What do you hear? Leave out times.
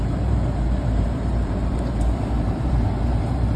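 An engine running steadily, a continuous low drone.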